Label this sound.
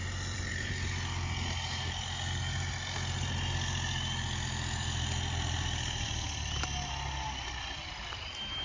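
truck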